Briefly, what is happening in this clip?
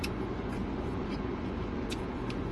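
Steady low hum inside a parked car's cabin, with irregular small clicks and smacks of a person chewing a mouthful of sandwich.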